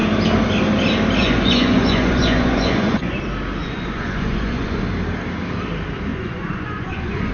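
Birds chirping in a quick run of short, repeated calls, cut off suddenly about two and a half seconds in. After that a quieter steady background follows, with a few faint chirps near the end.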